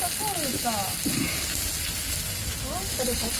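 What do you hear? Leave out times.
Pork neck and belly sizzling on a hot stone griddle: a steady hiss of frying fat.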